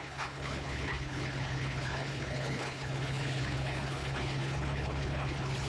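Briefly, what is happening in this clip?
Kato excavator's diesel engine running steadily as its demolition attachment tears into a wooden building, with repeated sharp cracks, knocks and clatter of breaking timber and falling debris.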